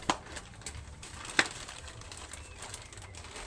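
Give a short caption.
A dove cooing in the background over a steady low hum.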